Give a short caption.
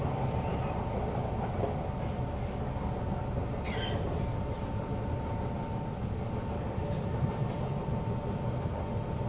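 A Kawasaki Heavy Industries C151 metro car with GTO-VVVF traction, running along the track as heard from inside the carriage: a continuous rumble of running noise.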